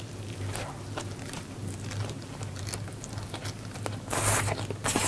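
Close-miked chewing of a big mouthful of gimbap (seaweed-wrapped rice roll), with many small wet mouth clicks over a low steady hum. About four seconds in come two louder hissing rushes.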